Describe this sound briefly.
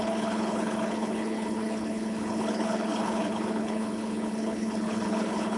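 Combination planer with a slot-mortising attachment running without load: a steady electric hum with no cutting.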